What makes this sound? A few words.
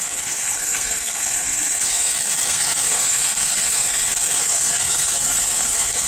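frying paste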